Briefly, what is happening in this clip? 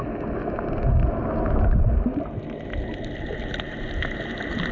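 Muffled underwater water noise.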